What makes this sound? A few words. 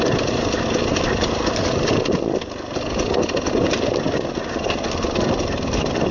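dirt bike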